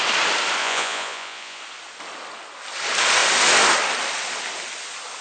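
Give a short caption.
Small waves breaking and washing up a sandy beach.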